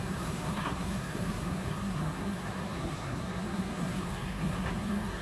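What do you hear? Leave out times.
JCB backhoe loader's diesel engine running steadily as the backhoe arm digs and swings, with a few sharp knocks.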